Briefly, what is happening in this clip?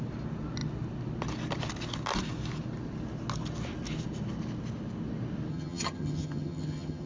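Small clicks and knocks of metal Zippo lighters being handled and set into their display boxes.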